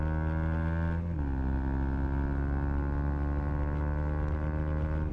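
Bajaj Pulsar NS200's single-cylinder engine through an aftermarket Akrapovic exhaust, loud, pulling under acceleration. The pitch climbs steadily, drops with an upshift about one and a half seconds in, climbs again, then drops with another upshift about five seconds in.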